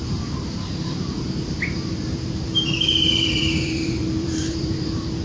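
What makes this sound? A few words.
animal call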